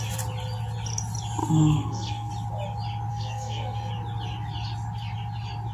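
A bird chirping in a rapid, steady series of short descending notes, about four a second, over a steady low hum. A brief low voice-like sound comes about one and a half seconds in.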